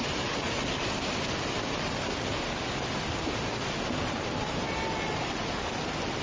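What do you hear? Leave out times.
Steady rushing of muddy floodwater in heavy rain, a continuous wash of noise that slowly grows a little quieter.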